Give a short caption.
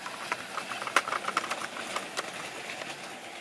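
OO gauge model train running on sectional track: a steady whirring from the locomotive's electric motor and wheels, with scattered sharp clicks as the wheels cross rail joints.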